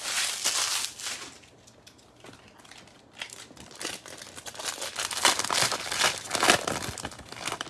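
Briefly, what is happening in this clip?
Foil wrapper of a 2020 Bowman Draft baseball card pack crinkling and tearing as it is opened by hand. It comes in two spells.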